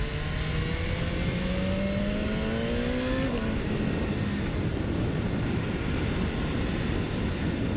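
BMW S1000R's inline-four engine pulling under acceleration, its pitch rising steadily, then dropping sharply about three and a half seconds in, over a steady rush of wind noise on the onboard microphone.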